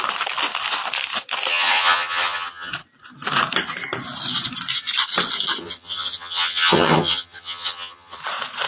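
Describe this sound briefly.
Plastic snack wrappers crinkling and tearing open, with scissor snips through the packaging.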